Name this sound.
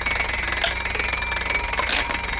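clock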